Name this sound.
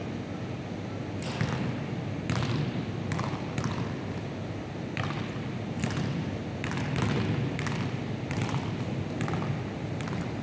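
basketball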